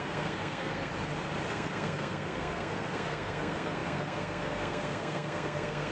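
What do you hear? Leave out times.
Scrap metal recycling line running.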